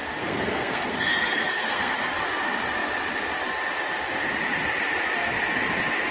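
Hydraulic punching press for plastic flower pots running, a steady machine hum with a high whine over it that strengthens about a second in and again in the second half as the ram lifts and stands open.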